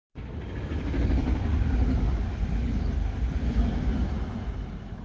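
A train passing: a loud low rumble with a noisy hiss over it. It cuts in suddenly about half a second in, after silence, and slowly eases off.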